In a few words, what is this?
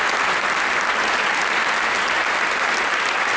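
audience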